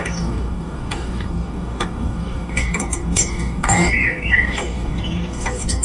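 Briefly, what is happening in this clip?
Clinks and knocks of cutlery, plates and glasses, with short high chirps in scattered clusters and a faint steady hum underneath.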